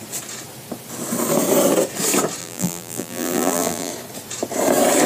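A child's soft breathing close to the microphone, a few slow breaths, with faint scratches and small clicks from a felt-tip marker drawing on paper.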